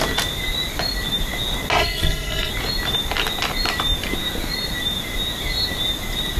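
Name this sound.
screwdriver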